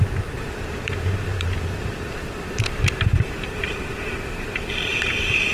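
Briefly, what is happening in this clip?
Scattered clicks and a few knocks of climbing gear, over a low wind rumble on the camera's microphone.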